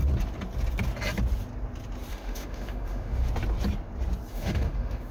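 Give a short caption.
Irregular clicks and knocks of plastic dash trim and wiring being handled.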